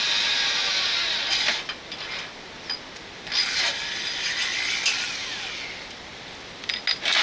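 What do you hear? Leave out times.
Cordless drill boring into the Civic's front bumper reinforcement bar.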